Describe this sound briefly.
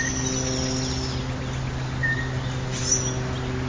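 Small birds calling.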